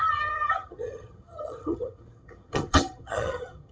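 A person's voice calling out in several short, pitched exclamations. Two sharp knocks land close together about two and a half seconds in, over a steady low hum.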